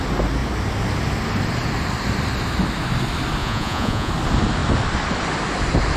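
Cars driving through a flooded street, their tyres hissing and spraying through standing water, with wind buffeting the microphone. The spray gets a little louder in the second half as an SUV passes close.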